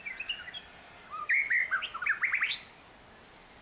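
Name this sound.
songbird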